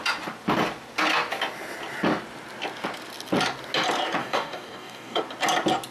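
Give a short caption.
Screwdriver tightening the small screw that fixes a graphics card's metal bracket to a PC case's expansion slot: a run of irregular small metallic clicks and scrapes, turn after turn.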